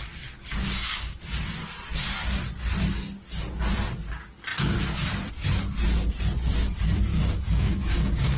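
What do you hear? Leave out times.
Brush scrubbing the wet surface of a gum oil print on paper in quick, rapid back-and-forth strokes, working off the excess oil paint of the first layer.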